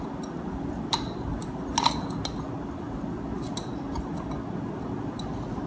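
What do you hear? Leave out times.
Light, scattered metallic clicks and taps as a silicone pastry brush works oil around the inside of a brass murukku press cylinder, over a steady low background hum.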